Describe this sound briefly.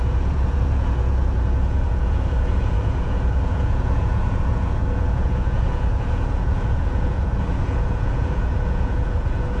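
Semi truck cruising on the highway: a steady low engine drone with road noise and a faint steady whine.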